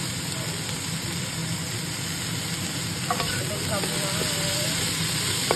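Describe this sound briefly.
Cauliflower and green beans sizzling in a hot wok, a steady frying hiss over a low hum.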